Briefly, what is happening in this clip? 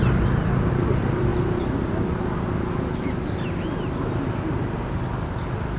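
Birds calling.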